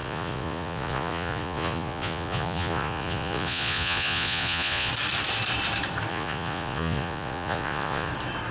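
A burst of rapid crackling and rustling clicks for about two seconds, starting about three and a half seconds in, followed by a single dull thump, over a low steady hum.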